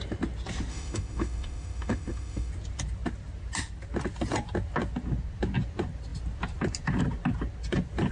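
Scattered small plastic clicks and taps from a blend door actuator being handled and fitted into the heater box under a dashboard, with one sharper click about three and a half seconds in.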